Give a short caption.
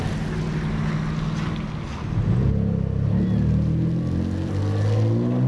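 BMW M4 twin-turbo straight-six accelerating hard several times, its note climbing and dropping back through the gear changes. The exhaust crackles and pops when the throttle is lifted.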